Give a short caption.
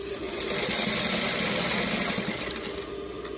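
Brother industrial lockstitch sewing machine sewing piping onto cloth.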